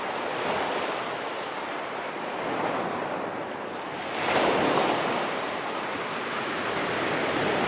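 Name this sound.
ocean waves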